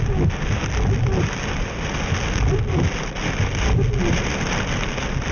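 Heavy rain pelting a car's windscreen in a severe thunderstorm, a dense steady hiss with uneven low rumbling beneath it.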